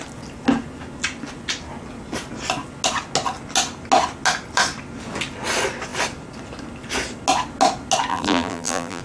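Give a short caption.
Eating sounds picked up close: chopsticks clicking and scraping against a bowl of jjajang noodles and fried rice as they stir and pick up food, in many sharp, irregular clicks, with chewing and mouth noises between them.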